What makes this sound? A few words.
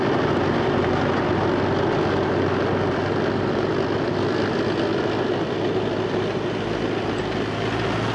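armored vehicle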